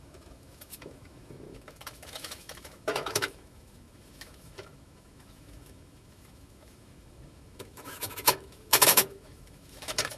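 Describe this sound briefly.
Small plastic storage bins being handled and set on wooden shelves: scattered, irregular clicks and clattering knocks.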